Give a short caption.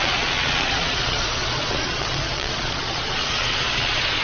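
Ready-mix concrete truck running steadily while loose, high-slump concrete slides down its chute with a continuous rushing hiss, over the steady hum of the truck's engine.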